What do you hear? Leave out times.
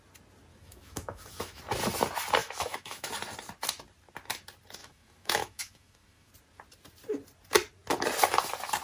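Stickers being peeled one after another off a glossy sticker sheet and pressed onto a paper magazine page, with the sheet crinkling as it is handled. The sounds are faint short rips and crackles, coming on and off with brief pauses.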